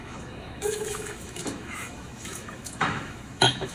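A stemmed wine glass set down on a wooden barrel head: a couple of light knocks near the end. A short low hum from the taster comes about a second in.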